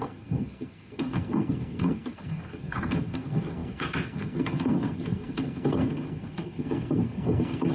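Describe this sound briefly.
Small plastic Calico Critters dollhouse pieces clicking and knocking against each other and the tabletop as a plastic window part is pushed and fiddled at without fitting.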